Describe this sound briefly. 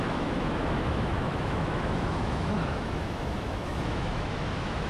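Steady rush of ocean surf and wind.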